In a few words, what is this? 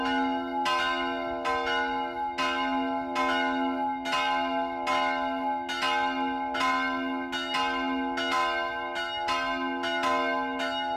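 church bell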